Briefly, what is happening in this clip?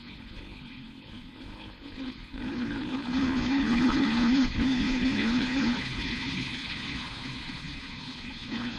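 Motocross bike engine ridden hard, its pitch climbing under throttle and dropping off again and again with the gear changes and corners.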